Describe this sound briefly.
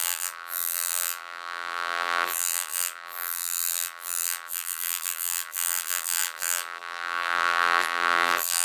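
Hand-held gouge cutting into a spinning wooden blank on a wood lathe: a continuous hissing, scraping cut as shavings peel off, with many short breaks as the tool eases off.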